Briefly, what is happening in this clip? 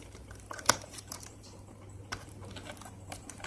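Plastic shrink wrap on a cardboard toy box being cut and torn open by hand.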